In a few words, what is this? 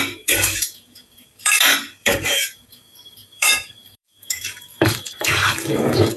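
cutlery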